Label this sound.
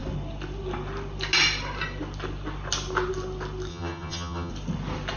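spoon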